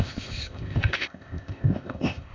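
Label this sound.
wind and water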